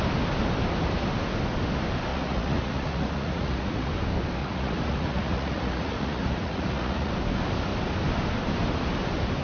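Apikuni Falls and the cascading creek below it: a steady, unbroken rush of falling and tumbling water, heavy in the low end.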